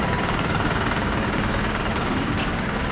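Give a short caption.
Steady street traffic noise with a low engine rumble.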